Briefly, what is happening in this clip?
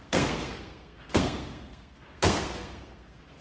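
Boxing gloves punching focus mitts.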